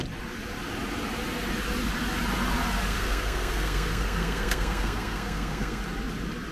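A steady rushing noise with a deep rumble, loudest around the middle and easing off near the end. About two-thirds of the way through, a sharp click comes as the wooden door's latch is worked.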